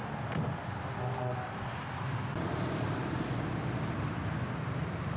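A single sharp bang about half a second in as the truck's side storage locker flap is slammed shut, over steady vehicle noise with a low hum.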